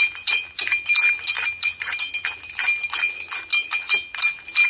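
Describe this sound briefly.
Wooden toothpicks on gloved fingers tapping and rattling against a large glass beer stein. The taps come as rapid, irregular clicks, with the glass ringing in a steady high tone beneath them.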